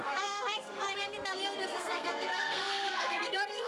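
Several people talking over one another: indistinct chatter, with no clear words.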